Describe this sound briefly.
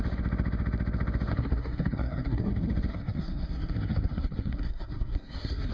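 Snowmobile engine running at speed.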